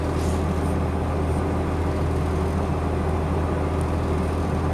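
A mobile crane's engine running steadily, heard inside the operator's cab as an even low hum.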